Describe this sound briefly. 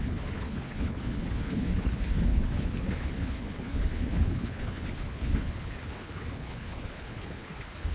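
Heavy rain falling steadily.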